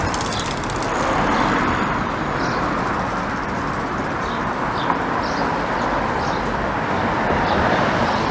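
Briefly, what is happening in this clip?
Steady traffic noise along a busy city street, with a few short, faint high chirps, likely birds, scattered through it.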